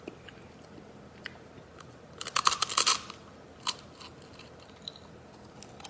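A dry, uncooked block of instant ramen noodles being bitten and crunched. There are a few faint crackles at first, then a loud burst of brittle cracking about two seconds in as a bite snaps off, one more sharp crack a second later, and then only scattered small crunches of chewing.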